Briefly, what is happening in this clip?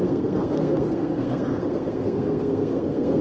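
Alco RS11 diesel-electric locomotive's V12 engine running steadily as it moves a cut of empty tank cars slowly through the yard, the cars rolling on the rails.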